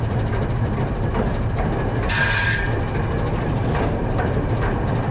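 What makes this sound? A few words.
diesel locomotive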